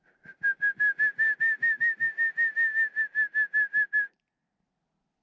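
Mountain quail call: a rapid series of about twenty short whistled notes, roughly five a second, rising slightly in pitch and then easing back down before stopping abruptly.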